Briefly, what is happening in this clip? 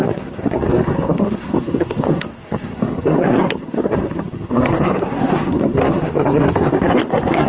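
Gusty wind buffeting the camera microphone, surging unevenly, with a few brief lulls.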